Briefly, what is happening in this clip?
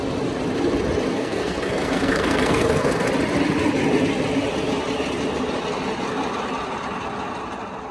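A 5-inch gauge live steam locomotive running with a coach.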